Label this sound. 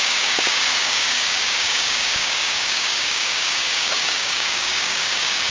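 water and ice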